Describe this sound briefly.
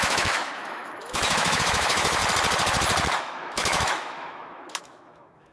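Lage MAX-41A pulse rifle firing fully automatic.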